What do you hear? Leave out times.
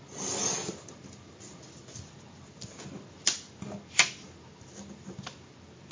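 A sheet of printer paper being handled and folded by hand.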